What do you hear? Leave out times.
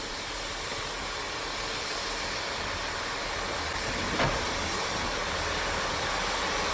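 A Northern Class 158 Express Sprinter diesel unit moving slowly towards and past.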